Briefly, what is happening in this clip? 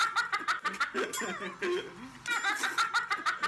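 Several people laughing hard together, in quick repeated bursts of laughter.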